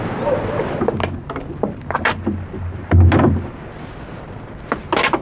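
A heavy wooden door being opened: a few sharp knocks and clicks, then a dull thud just past the middle. Near the end come a few quick clicks of boot steps on a stone floor.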